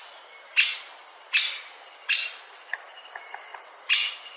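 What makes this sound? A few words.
woodpecker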